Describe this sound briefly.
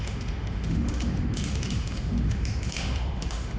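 A paper wrapper being handled and peeled open to take out a new laser-welder protection lens, making irregular small crackles and clicks.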